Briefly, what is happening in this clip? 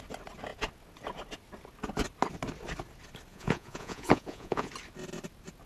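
A small hand tool scratching and scraping at the coated heating-element band of a Bosch/Siemens dishwasher circulation pump, giving irregular sharp scratches and clicks. The coating is being scraped away to bare the element's track for a resistance reading.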